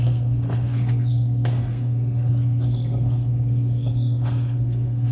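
A rotary cutter drawn along a ruler through fabric on a cutting mat, then soft rustles of cut fabric strips being handled. A steady low hum runs underneath.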